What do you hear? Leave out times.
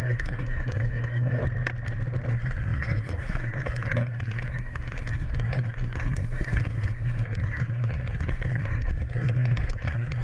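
Mountain bike riding downhill on a dirt trail: a steady low rumble of wind on the microphone and the knobby tyre rolling, with frequent small knocks and rattles from bumps.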